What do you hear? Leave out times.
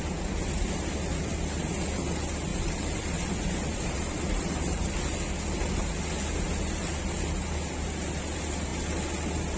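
Rain and wet-road noise heard from inside a moving car's cabin on a highway: an even hiss of rain and spray over a steady low rumble from the tyres and engine.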